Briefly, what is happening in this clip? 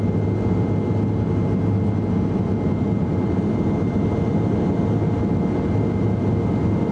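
Cabin noise of a BAe Jetstream twin turboprop in flight: the steady drone of its Garrett TPE331 engines and propellers, with a constant thin high whine over it.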